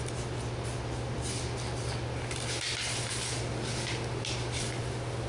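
Room tone with a steady low hum, and a few faint clicks and rustles, the loudest about three seconds in.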